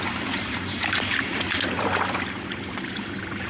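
Sloshing and splashing in shallow muddy water as hands grope through it, with a few sharp splashes about one to one and a half seconds in.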